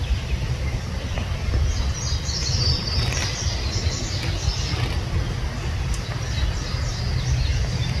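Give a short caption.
Outdoor ambience: small birds chirping over a steady low rumble.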